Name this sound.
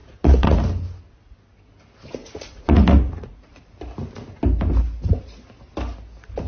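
puppy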